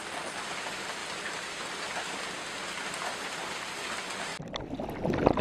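Steady rain falling, an even hiss that cuts off sharply about four seconds in. A louder rushing noise follows and grows near the end.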